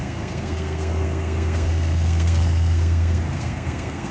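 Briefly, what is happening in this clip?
1949 GMC truck's inline-six engine and drivetrain heard from inside the cab while driving, a steady low drone under road noise. It eases off for a stretch.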